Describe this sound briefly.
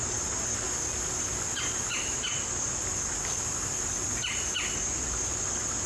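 Steady high-pitched insect chorus.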